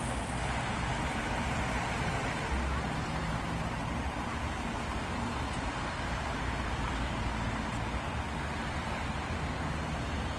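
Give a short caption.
Steady road-traffic noise, the rumble of cars and trucks passing on a main road.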